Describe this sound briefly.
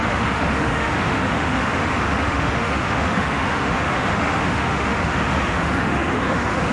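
Airliner cabin noise heard from a passenger seat: a steady, even roar of engines and rushing air with no change in level.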